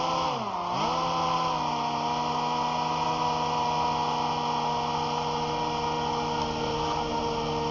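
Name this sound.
RC motor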